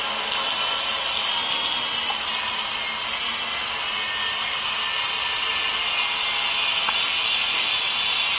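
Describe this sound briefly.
Small quadcopter's electric motors and propellers whining in flight, the pitch wavering up and down as the throttle changes.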